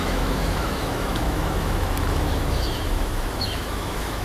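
Outdoor ambience: a steady low rumble with a few short, high bird chirps about three seconds in and near the end.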